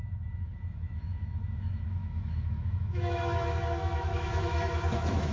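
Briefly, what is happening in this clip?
Frisco 1630, a 2-10-0 steam locomotive, sounding its chime whistle in a series of blasts with breaks between them.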